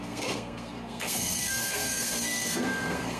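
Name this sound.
train air brake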